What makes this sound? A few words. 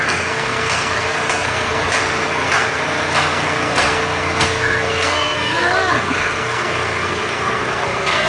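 power tool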